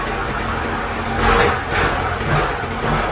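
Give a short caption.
Factory machinery running: a motor and gearbox drive a large steel drum with a steady low hum. Several short, louder rushing bursts break through it as steam billows out of the drum.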